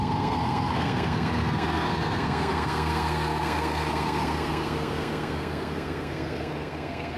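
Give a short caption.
Light aircraft piston engine and propeller running at taxi power, a steady drone that slowly fades away.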